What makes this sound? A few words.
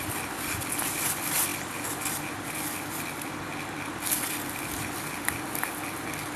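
hand sewing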